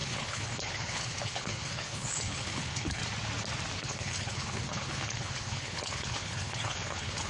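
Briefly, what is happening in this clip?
Steady rain falling on leaves and grass.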